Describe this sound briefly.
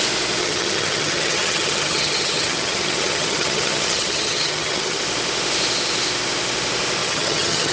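SCMI Uno 36-inch wide belt sander running with its sanding belt motor on, a steady mechanical hum.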